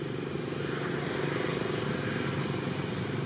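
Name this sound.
traffic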